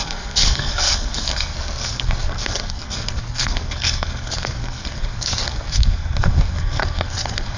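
Handling noise from a hand-held phone: irregular clicks and knocks over a low rumble as the phone is moved about.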